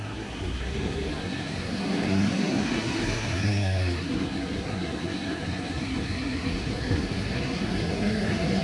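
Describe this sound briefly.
Mercedes M271 1.8-litre supercharged four-cylinder engine pulling the car up through the gears, a high supercharger whine rising with the revs and dropping at each gearchange.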